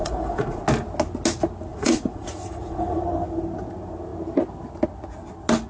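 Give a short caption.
Plastic clips on the housing of a Mercedes PSE central-locking vacuum pump snapping loose as a small screwdriver pries the case open: a handful of sharp, irregularly spaced clicks.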